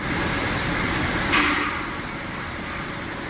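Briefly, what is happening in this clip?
Power cable extruder machine running.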